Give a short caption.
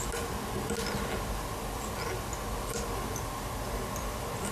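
A few faint, scattered clicks and ticks from hands handling thread and a hook clamped in a fly-tying vise.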